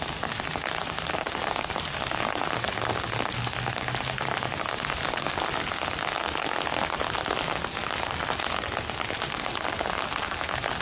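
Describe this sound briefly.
Rain falling on an open umbrella overhead.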